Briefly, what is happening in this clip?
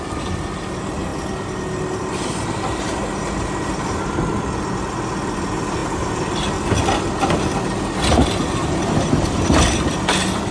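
A Peterbilt 520 garbage truck's engine revs to drive the McNeilus Autoreach arm's hydraulics.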